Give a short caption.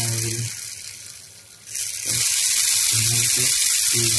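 Small DC gear motors on an Arduino line-follower robot humming in stops and starts, cutting out and back in several times, which the maker puts down to a loose connection.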